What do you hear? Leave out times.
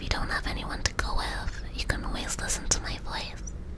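A woman's voice whispering close to the microphone in two phrases.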